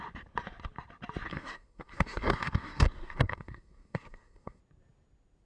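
Handling noise on a small action camera: rubbing and rustling against the microphone with several sharp knocks, loudest about two and a half seconds in, then quieter with a few faint clicks.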